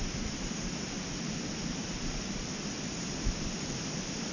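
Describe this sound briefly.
Insects calling.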